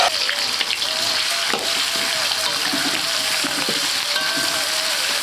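Ground chili-and-shallot spice paste with leaves sizzling in hot oil in a wok, stirred with a metal spatula that now and then scrapes the pan. The spices are being sautéed until fragrant.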